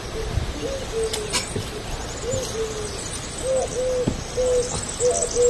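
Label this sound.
animal call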